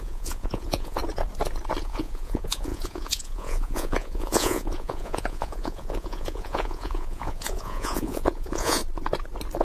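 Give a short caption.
Close-miked chewing and biting of brown sugar bread: irregular wet mouth smacks and clicks, with a few louder bites scattered through.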